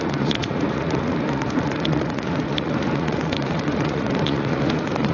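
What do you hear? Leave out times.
Steady road and engine noise inside a moving vehicle's cabin at highway speed.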